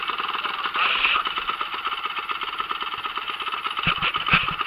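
Dirt bike engine idling steadily with a fast, even pulse, joined by a few dull knocks about four seconds in.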